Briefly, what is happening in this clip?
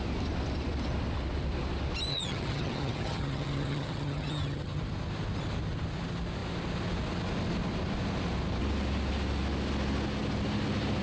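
A boat's engine running steadily under way, with water rushing past and wind on the microphone.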